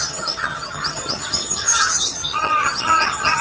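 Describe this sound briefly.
Wild birds calling: repeated short bouts of rapid, high trilling chirps alternating with lower chirping calls.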